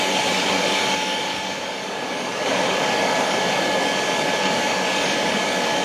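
Charcoal forge's electric air blower running: a steady rush of air with a mains-like hum, easing briefly about one and a half seconds in and then coming back, as it blows the coals up to heat a knife blade.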